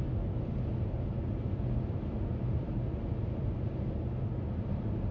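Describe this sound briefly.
Steady low rumble of tyre and road noise inside a car's cabin while cruising at highway speed.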